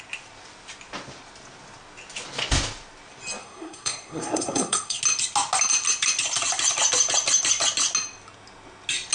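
An egg being beaten in a ceramic bowl with metal cutlery: a fast, even clicking of metal against the bowl for about three seconds, with a few more clinks near the end. A single thump about two seconds in comes first.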